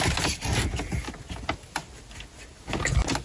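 A BMW CD43 car radio head unit being pushed into its dashboard opening: faint plastic scraping and small clicks, then a short cluster of knocks about two and a half seconds in as it goes fully home.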